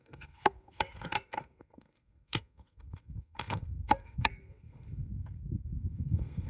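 Handling noise from an air rifle with a camera mounted on its scope: a series of sharp clicks and knocks, followed by a low rumble of rubbing and bumping against the microphone.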